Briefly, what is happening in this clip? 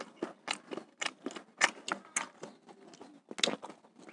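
Close-miked eating sounds: a metal spoon clicking and scraping against a plastic bowl, with chewing and a few louder slurps of spicy bakso broth from the spoon.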